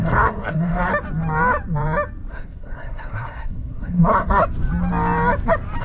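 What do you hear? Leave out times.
A flock of Canada geese honking in flight overhead.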